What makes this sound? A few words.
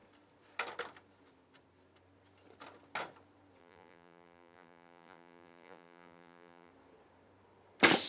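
nail gun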